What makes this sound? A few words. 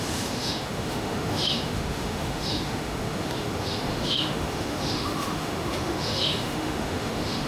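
paper yarn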